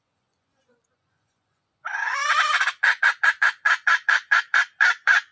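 Red junglefowl calling: a harsh call begins about one and a half seconds in, then breaks into a rapid series of about a dozen short clucking notes, three or four a second.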